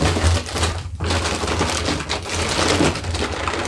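Plastic parts bags crinkling and rustling as hands rummage through a kit box, a dense run of small crackles with a brief lull about a second in.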